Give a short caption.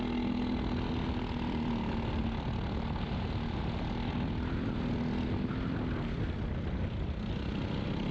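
Briggs & Stratton LO206 four-stroke single-cylinder kart engines running at low, fairly even revs, the onboard kart's engine loudest. The pitch shifts only slightly.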